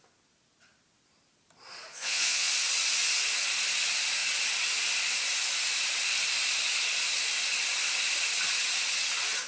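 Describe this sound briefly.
Wet, soapy hands rubbing together in a long series of quick, irregular strokes.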